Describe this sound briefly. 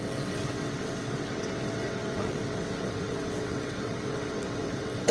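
Kitchenware clinking against a metal pan.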